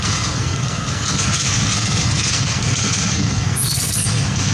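Steady low rumble of wind noise on the microphone, with one brief, very high, thin squeal from an infant macaque about four seconds in.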